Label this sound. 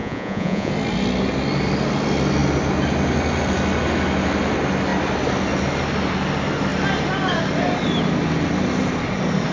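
truck engine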